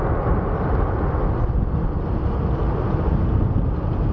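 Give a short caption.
Boeing 777F's two GE90 engines in reverse thrust on the landing rollout: a loud, steady roar over a deep rumble.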